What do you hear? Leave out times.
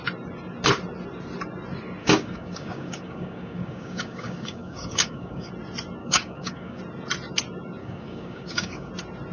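A plastic LEGO truck model being handled and turned: scattered light clicks and taps.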